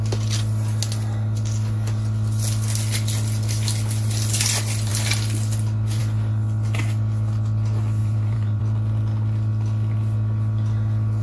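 Protective covering being pulled and crinkled off a new iMac's screen: scattered rustles and small clicks, busiest about three to five seconds in, over a loud, steady low hum.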